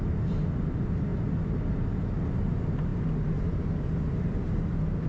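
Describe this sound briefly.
Steady cabin noise inside a Boeing 787-9 airliner: engines and rushing air make an even, low rumble that does not change.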